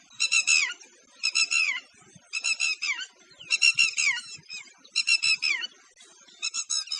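A bird calling over and over, about once a second, each call a quick run of high chirps ending in a falling note.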